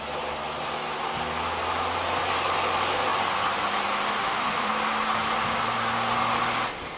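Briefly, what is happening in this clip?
Racing truck's turbo-diesel engine heard from inside the cab, running hard under full throttle.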